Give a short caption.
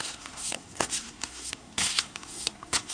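A tarot deck being handled: a string of irregular crisp snaps and rustles of card stock as the cards are shuffled and moved.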